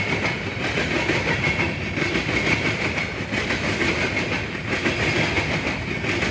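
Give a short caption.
Freight train of covered hopper cars rolling past, its wheels clicking over the rail joints, with a steady high-pitched tone above the rumble.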